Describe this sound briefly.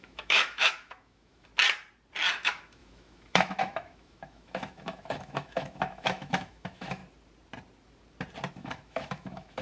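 Cucumber being sliced on a plastic mandoline slicer over a stainless steel bowl: a few sharp clicks as the slicer is handled, and runs of quick repeated rasping strokes as the cucumber is pushed across the blade.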